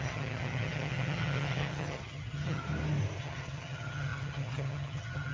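A motor vehicle's engine running, a low steady rumble that grows louder for about two seconds and then eases off.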